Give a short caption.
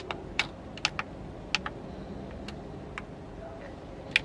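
Buttons on a Kenwood double-DIN car stereo head unit being pressed: about a dozen sharp plastic clicks at an uneven pace.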